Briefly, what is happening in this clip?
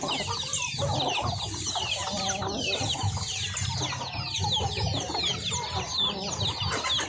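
Chickens feeding as a flock: a constant chorus of chicks peeping in short falling chirps, with hens clucking underneath.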